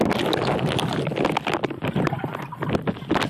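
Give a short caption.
Underwater sound picked up by a phone sealed in a ziploc bag: the plastic bag crinkles and knocks against the microphone in a rapid, irregular clatter over a muffled rush of water.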